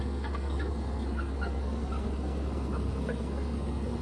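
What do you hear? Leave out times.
Heavy diesel construction machinery running steadily under load, with a strong low drone.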